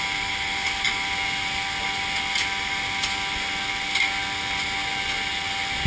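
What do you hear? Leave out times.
Steady electrical hum with several constant whining tones inside a B-29 Superfortress's crew compartment, engines not running, with a few light clicks and taps scattered through.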